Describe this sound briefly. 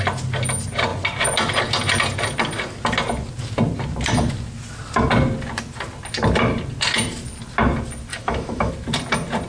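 Ratchet wrench clicking in irregular spurts, with metal clinks, as the M14 mounting bolts of a Brembo brake caliper are run into the steering knuckle.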